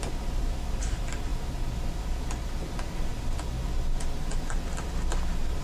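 Scattered light clicks and taps at irregular intervals, over a low steady hum.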